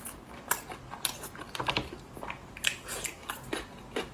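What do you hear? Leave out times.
Close-miked eating of a braised pig's trotter: wet chewing and biting into the soft skin, with many small clicking mouth sounds. A few louder noisy bursts stand out.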